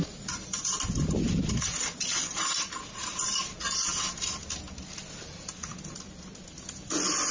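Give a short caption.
A steel ruler clanking and rattling against a thin steel plate as it is positioned, with small metallic clicks.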